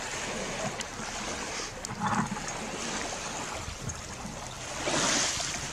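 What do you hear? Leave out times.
Small lake waves washing onto a pebble beach, an even rush of water that swells a few times.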